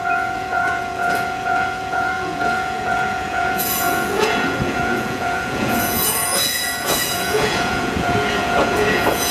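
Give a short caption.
Kanto Railway KiHa 350 (ex-JNR KiHa 35) two-car diesel railcar rolling slowly into the station.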